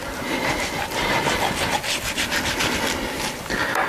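Kitchen knife slicing through raw beef fat on a wooden cutting board in quick scraping strokes, with one sharp click near the end.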